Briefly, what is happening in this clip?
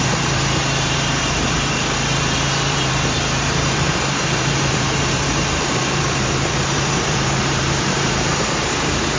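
Portable band sawmill running: the gas engine on the saw head hums steadily while the band blade saws through a walnut log.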